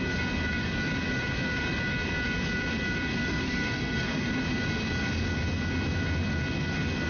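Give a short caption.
Freight train cars rolling through a grade crossing: a steady rumble and rattle of wheels on rail, with a steady high-pitched ringing of several tones held over it.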